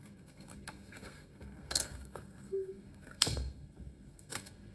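Scissors snipping the plastic tag fasteners off a new pair of Crocs foam clogs, with the tags rustling: a few faint, separate clicks and rustles.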